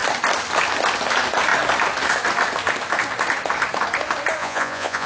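Audience applauding, a dense patter of many hands clapping that starts suddenly and eases off a little near the end.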